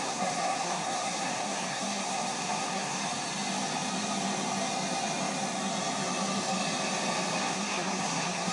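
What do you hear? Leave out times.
Model paddle-wheel steamer's D-10 steam engine running under steam, a steady hissing whir.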